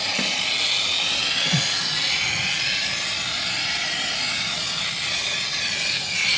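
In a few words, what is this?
spray can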